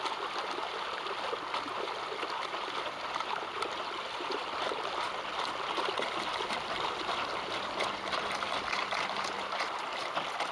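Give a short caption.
Water rushing and gurgling along a small boat's hull while under way.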